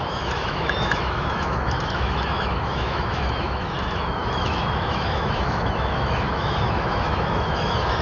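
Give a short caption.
A dense, unbroken chorus of many overlapping animal calls, crow-like and harsh.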